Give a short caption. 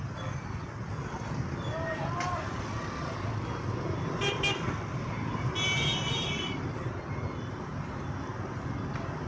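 Busy city street traffic heard while riding through it: a steady wash of engine and road noise.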